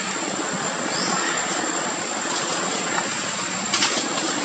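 Forest ambience: a steady, high-pitched insect drone over a general hiss. A short rising chirp comes about a second in, and a brief crackle of dry leaves about four seconds in, as a macaque scampers off.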